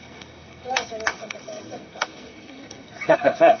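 Four single hand claps at uneven gaps, sharp and separate. They are a clap hearing test: one person claps behind the listener, who claps back each time she hears it. Brief murmured voices and a laugh come near the end.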